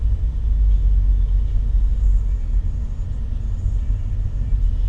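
Steady low rumble of a car driving at road speed, heard from inside the cabin: road and engine noise, with a brief thump near the end.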